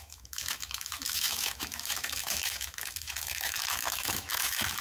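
Foil Pokémon trading card booster pack crinkling and crackling as it is torn open by hand, a dense run of sharp crackles starting about half a second in.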